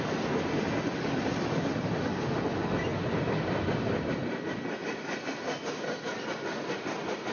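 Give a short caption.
Freight cars rolling past on jointed track, wheels clicking over the rail joints with some wheel squeal.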